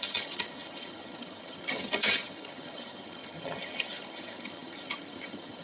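Light clicks and taps from handling plastic parts and tape, with one loud sharp snap about two seconds in.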